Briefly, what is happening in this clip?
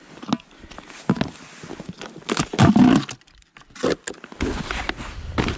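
Irregular rustling, scraping and knocking of clothing and gear being handled, a plastic bucket on a sled among it.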